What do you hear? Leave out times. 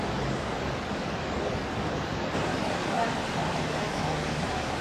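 Steady city street ambience: an even rushing noise of traffic and air on the microphone, with faint voices in it.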